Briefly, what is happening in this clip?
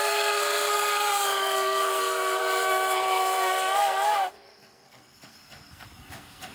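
Steam whistle of 2-8-0 Consolidation locomotive No. 93 blowing four blasts, long, long, short, long: the grade-crossing signal.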